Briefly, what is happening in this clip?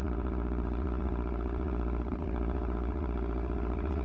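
Mazdaspeed 3's turbocharged 2.3-litre four-cylinder idling steadily, heard at the twin exhaust tips.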